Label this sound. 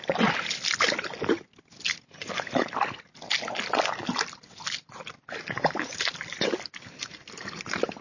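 footsteps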